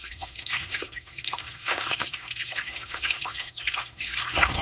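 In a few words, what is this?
water dripping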